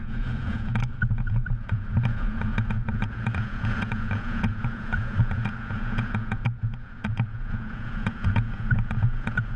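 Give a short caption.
KTM off-road motorcycle engine running steadily as it rides over rough, stony ground, heard from on the bike, with many short knocks and rattles from the bumps.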